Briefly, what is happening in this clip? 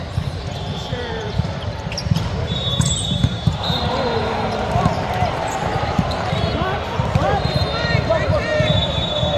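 Indoor volleyball match in a large echoing hall: ball contacts and sneakers squeaking on the court over a steady mix of players' and spectators' voices and shouts.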